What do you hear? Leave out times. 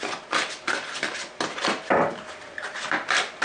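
Oracle card deck being shuffled by hand: a continuous run of irregular papery slaps and flicks of cards against each other, a few louder than the rest.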